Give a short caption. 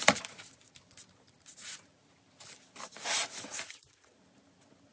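Fabric and sewing materials being handled: a run of short rustles and scrapes.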